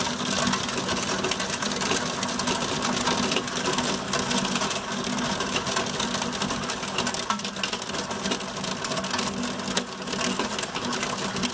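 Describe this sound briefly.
Heavy wind-driven rain pelting window glass in a severe thunderstorm, heard from behind the glass as a dense, rapid rattle.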